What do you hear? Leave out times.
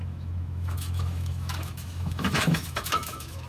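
Metal clanks and rattles of a sheet-metal exhaust heat shield and a steel trailer hitch being pushed up against a car's underbody, as the hitch is worked into position but binds against the shield for lack of clearance.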